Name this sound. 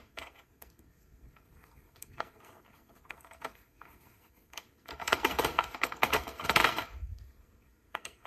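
knitting machine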